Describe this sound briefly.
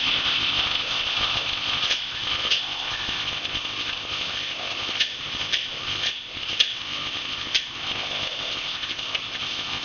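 Coffee pulper driven by a small petrol engine, running steadily.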